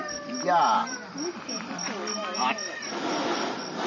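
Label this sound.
insect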